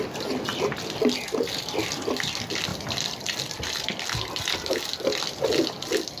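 A cow being milked by hand: alternating streams of milk squirt from the teats into a steel pail already full of froth, in a steady rhythm of about two to three squirts a second.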